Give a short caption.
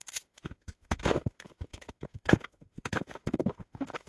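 Hatchet splitting a small log into kindling on a wooden floor.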